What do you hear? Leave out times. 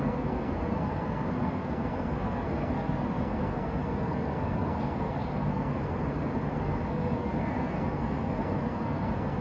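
Airliner cabin noise in flight: a steady rushing hum of the engines and airflow heard from inside the passenger cabin, with a few faint steady tones in it.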